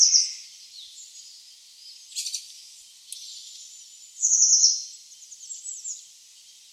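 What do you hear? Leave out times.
Wild birdsong from a winter-morning nature recording.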